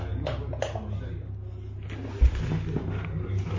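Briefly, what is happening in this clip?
Gifts in shiny wrapping paper being handled and set down: irregular crinkling and rustling of the paper.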